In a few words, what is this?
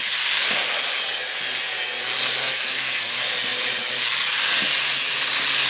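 angle grinder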